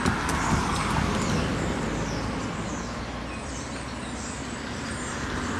Starlings in an oak tree, Spreewald village atmosphere, Leiper Dorfstraße, Lübbenau/Spreewald, Germany - Starlings in an oak tree, quiet village, suddenly they leave
Recorded whilst cycling in the Spreewald in the last days of August. Leipe is a quiet holiday village surrounded by forest, canals. Older people walk past. The starlings chatter, at one point they go silent but resume again. Then they suddenly leave in a purr of wings. It is windy. Occasionally acorns fall.